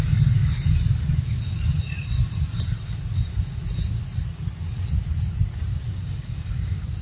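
Steady high-pitched insect chirring, with a constant low rumble underneath and a few faint clicks.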